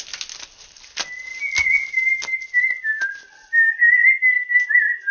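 Someone whistling a tune, a single clear line that starts about a second in and carries on. Under its start come dry clicks and rattles of maize kernels being rubbed off a dried cob by hand.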